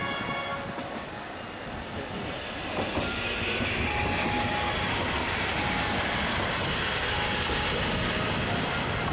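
KiRo 185-series diesel railcar starting off slowly, its diesel engine running up and getting louder from about one and a half seconds in, with a few sharp clicks from the wheels and track.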